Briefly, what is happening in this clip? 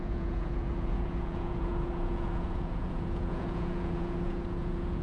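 Car cabin drone at steady motorway cruising speed: the engine holding constant revs, with tyre and wind noise, unchanging throughout.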